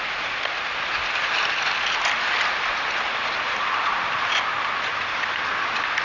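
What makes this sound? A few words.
blue jay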